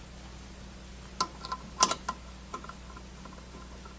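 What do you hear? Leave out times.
Brass piston assemblies being screwed by hand into an aluminium refrigerant gauge manifold body, making runs of light metallic ticks. Three sharper clicks fall among them.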